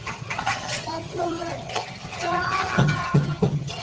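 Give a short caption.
A utensil stirring food in a pan, scraping and clinking repeatedly against it, while the food sizzles as it fries.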